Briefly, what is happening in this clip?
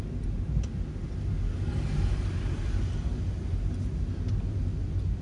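Steady low rumble of a car's engine and road noise heard from inside the cabin as it creeps through slow city traffic.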